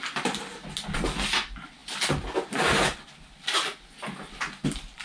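Cardboard box and packing rustling and scraping as the box is unpacked by hand, in a string of short bursts with the loudest about two and a half seconds in.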